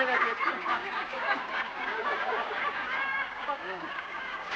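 Audience laughter: many voices chuckling and tittering together, easing off a little towards the end.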